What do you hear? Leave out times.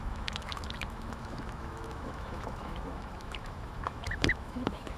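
Ducklings paddling and dabbling in a shallow tub of water: scattered small splashes and bill clicks.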